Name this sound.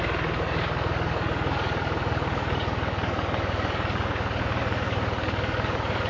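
tractor engine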